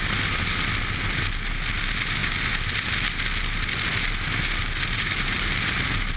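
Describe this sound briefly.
Steady rush of wind over a camera mounted outside a car beside its front wheel, mixed with the hiss of the tyre running through water on a wet track at speed.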